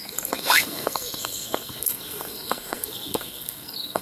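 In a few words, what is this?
ferro rod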